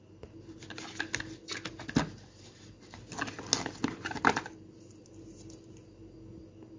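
Gloved hands opening a small cardboard carton and pulling out a vial, with crinkling, rustling and a few sharp clicks for about four seconds. The loudest snaps come near the middle and toward the end.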